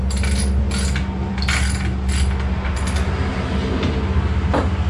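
Irregular light metal clinks and taps of nuts, washers and a wrench being fitted onto the side motor mount bolts of a 1992 Johnson 25 hp outboard, with a sharper knock near the end. A steady low hum runs underneath.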